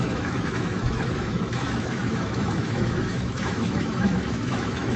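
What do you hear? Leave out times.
Water running steadily from a bathtub tap as a wet dog is washed, a constant rushing with a few brief knocks or splashes along the way.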